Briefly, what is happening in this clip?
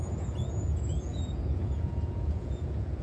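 Escalator running while being ridden up: a steady low rumble from its moving steps and drive.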